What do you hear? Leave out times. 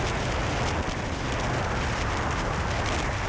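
Steady wind rush buffeting the microphone of a Kawasaki Ninja 250 motorcycle riding at road speed, a low rumble with hiss above it that drowns out the engine.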